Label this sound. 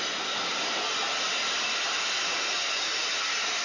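steam locomotive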